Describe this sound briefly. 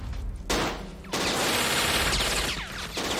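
Submachine guns firing long bursts of automatic fire in a movie shootout.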